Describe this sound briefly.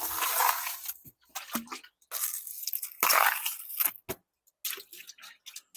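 Water sloshing and splashing in an ice bath tub as a flat plastic scoop is worked through it, in several noisy bursts with short breaks.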